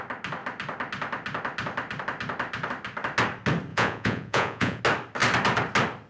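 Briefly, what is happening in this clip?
Flamenco zapateado: a dancer's heeled shoes striking the stage floor. A rapid run of taps starts abruptly, slows into louder, evenly spaced stamps, and ends with a final pair of stamps.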